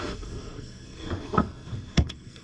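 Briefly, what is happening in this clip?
Drawers of a wooden cabinet being tugged and bumped by a small child, making a string of irregular knocks and clicks from the wood and the metal drawer pulls.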